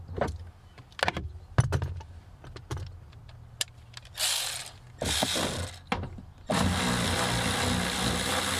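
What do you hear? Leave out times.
Ratchet work on the Loctited 18 mm rear-seat bolts of a Dodge Ram: metal clicking while a bolt is worked loose.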